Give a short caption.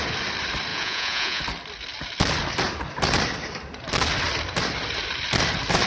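Aerial fireworks shells bursting in quick succession: many sharp bangs over a near-continuous crackle.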